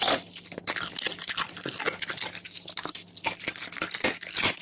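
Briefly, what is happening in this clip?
Shiba Inu chewing chicken feet, the bones crunching and crackling between its teeth in rapid, irregular bites.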